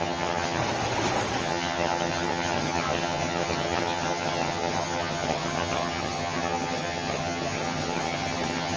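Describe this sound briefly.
Stream water rushing and splashing between boulders close to the microphone, a loud steady rush.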